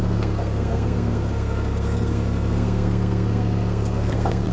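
CAT 303C CR mini excavator's diesel engine running steadily while the arm is worked against a tree.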